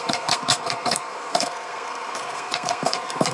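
Kitchen knife chopping quickly on a cutting board, about five strokes a second, in two short runs with a pause between.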